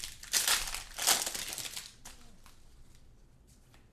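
A foil trading-card pack wrapper crinkling and tearing as it is opened, in a few loud rustling bursts during the first two seconds, then fainter rustling as the cards are handled.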